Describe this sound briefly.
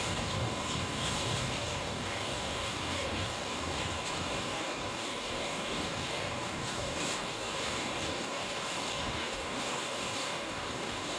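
Steady jet turbine whine and hiss at a parked Boeing KC-46 Pegasus tanker, one constant tone over a rushing noise.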